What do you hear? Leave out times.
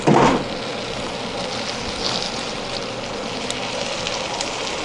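Battered fritters deep-frying in hot oil with a steady, low sizzle.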